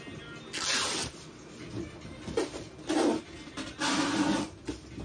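Cardboard boxes and plastic packaging being handled, with three or four short bursts of rustling and scraping a second or two apart.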